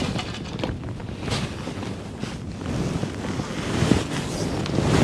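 Outdoor ambience with wind noise on the microphone and a few faint clicks and rustles of tackle being handled.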